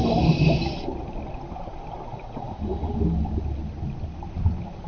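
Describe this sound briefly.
A scuba diver breathing through a regulator underwater, slow and regular.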